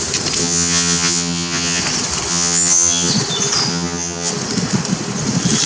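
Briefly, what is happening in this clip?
Outdoor background with a steady low hum and scattered rustles and clicks.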